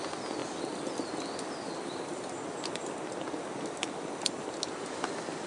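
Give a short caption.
Small campfire crackling, with scattered sharp pops over a steady soft rush.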